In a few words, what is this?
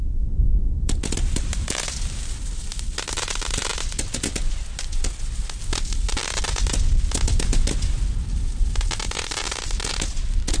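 firework candle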